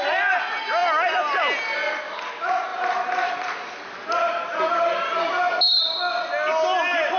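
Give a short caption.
Several voices calling out in an echoing gym hall, with short high squeaks.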